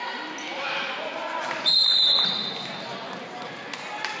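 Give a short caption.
Girls' basketball game in a gym.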